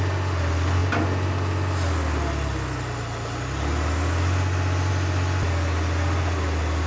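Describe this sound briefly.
Liebherr R942HD excavator's Deutz diesel engine running under working load.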